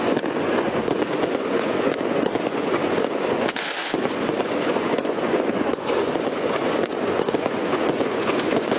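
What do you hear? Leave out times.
Aerial fireworks display: shells bursting in a dense, continuous barrage of bangs and crackling, easing off briefly a few times.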